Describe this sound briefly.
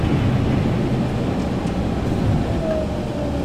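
Loader tractor's engine running steadily under load while it pushes snow with the front bucket, heard from inside the closed cab.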